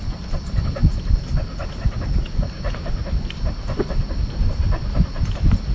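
A husky panting close to the microphone as it moves along, over irregular low thumps of its movement jostling the camera it wears.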